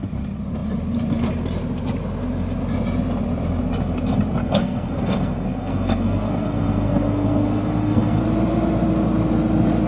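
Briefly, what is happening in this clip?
JCB 3CX backhoe loader's diesel engine running and revving as the machine moves.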